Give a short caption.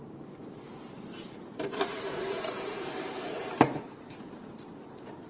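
Shovels scraping snow off a concrete driveway in a series of uneven strokes.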